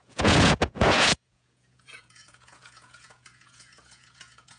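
A loud rushing noise in two parts, about a second long, near the start; then a fork stirring dressing in a small stainless steel bowl, with light scattered clinks and scrapes of metal on metal.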